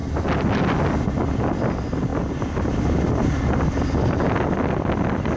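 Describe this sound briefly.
Wind buffeting the microphone on the deck of a moving ship: a loud, steady rush with gusts that rise and fall.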